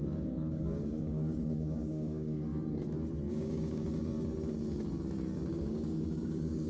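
Motorcycle engines running steadily, with a rev that rises and falls in pitch about five and a half seconds in.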